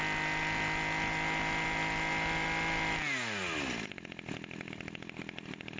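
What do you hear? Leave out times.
Robin brush cutter's small petrol engine idling.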